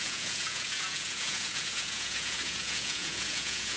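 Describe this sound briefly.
A scrap-metal shredder grinds scrap in its feed chute, a dense, loud clatter with a heavy low end.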